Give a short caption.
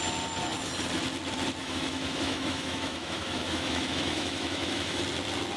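Several EMD diesel-electric locomotives passing close by, their engines working hard under load as they haul a fully loaded grain train up a steep 1 in 52 grade. The engine note shifts a few times as one locomotive after another goes by.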